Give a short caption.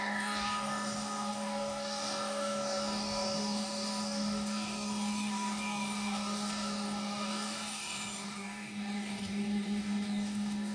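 Machinery engine running at a pour: a rough, noisy rumble with scattered knocks.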